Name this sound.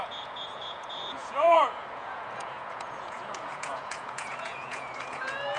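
siren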